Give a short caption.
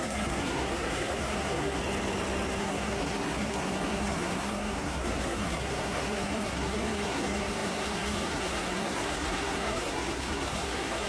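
John Deere 60 tractor's two-cylinder engine running steadily, with a low, even firing beat.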